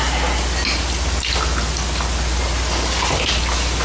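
A person chewing a forkful of soft, creamy no-bake cherry dessert: faint mouth sounds with a few light clicks, over a low steady hum.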